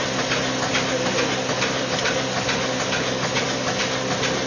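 A fifty-year-old stationary diesel engine running steadily under load with a regular knocking beat, belt-driving a flour mill (aata chakki) that whirs along with it.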